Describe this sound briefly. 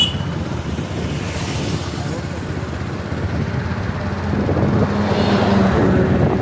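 Wind rushing over the microphone, with engine and road noise from a moving vehicle.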